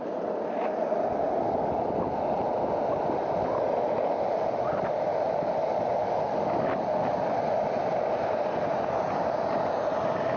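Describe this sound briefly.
Z-Flex skateboard's wheels rolling fast down an asphalt road: a steady rolling roar that holds for most of the run.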